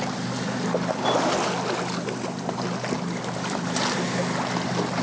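Steady low mechanical hum aboard a fishing boat, with wind and water noise around it.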